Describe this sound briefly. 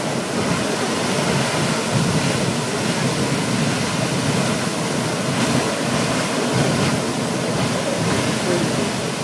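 Grand Geyser, a fountain geyser, erupting: a steady rushing of water jets and falling spray.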